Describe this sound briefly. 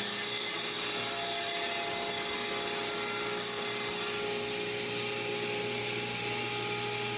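Sliding table saw running with a steady hum.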